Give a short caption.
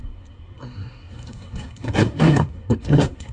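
The point of a pen scraping and tearing through packing tape on a cardboard box.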